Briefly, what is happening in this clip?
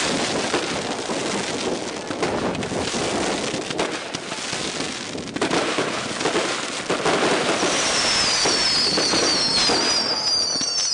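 Consumer firework cakes firing in quick succession: a dense run of bangs and crackling as shots burst overhead.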